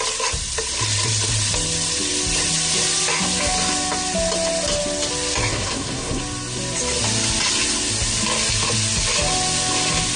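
Diced kielbasa, pepperoni and mushrooms frying in oil in a stainless steel pan, sizzling steadily while a slotted metal spoon stirs and scrapes through them.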